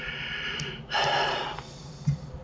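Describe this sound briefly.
Typing on a computer keyboard.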